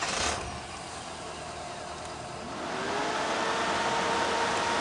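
Compressed air blasting out of the truck-mounted compressor's air tank drain valve, loudest right as it opens, then hissing on steadily as the tank empties. About two and a half seconds in, a machine drone rises in pitch and settles steady, typical of the hydraulic reciprocating compressor cycling back on as tank pressure drops.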